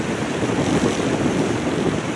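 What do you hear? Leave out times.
Strong wind buffeting the microphone in gusts, a low rumbling noise.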